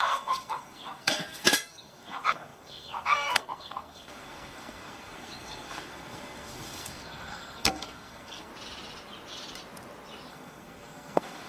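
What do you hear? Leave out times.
Minced beef sizzling in a pan.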